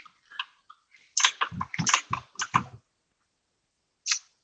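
Computer keyboard typing: a quick run of clicks and taps lasting about a second and a half, followed by a short hiss near the end.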